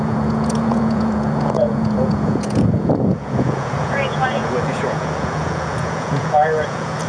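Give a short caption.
Steady hum of an idling vehicle engine.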